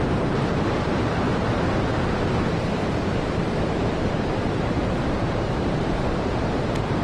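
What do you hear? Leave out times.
Steady wash of breaking ocean surf from large waves, a continuous even noise with no single crash standing out.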